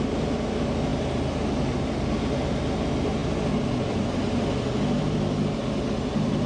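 Light aircraft's propeller engine running steadily in cruise, heard from inside the cockpit, with the engine note shifting slightly about four and a half seconds in.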